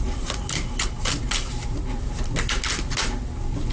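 A deck of tarot cards shuffled by hand, the cards slapping together in sharp, irregular clicks. The clicks are thickest about half a second in and again about two and a half seconds in.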